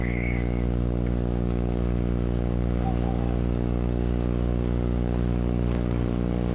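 Steady electrical hum with a stack of overtones, unchanging throughout, with a faint high whine above it.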